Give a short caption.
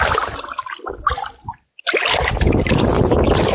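Shallow water splashing and sloshing as a small dog wades and paddles through it, irregular throughout.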